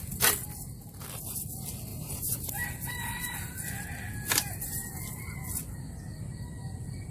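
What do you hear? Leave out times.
A rooster crowing in the background.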